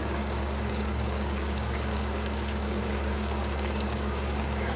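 Chicken curry boiling in a pot: a steady watery hiss over a low steady hum.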